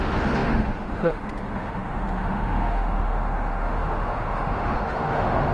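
Street traffic with a car passing by, over a steady low rumble that grows stronger about halfway through.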